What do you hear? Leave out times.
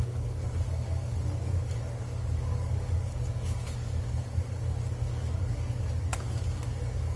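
Steady low rumble throughout, with a few faint ticks.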